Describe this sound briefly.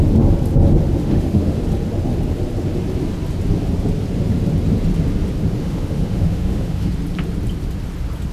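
Thunder.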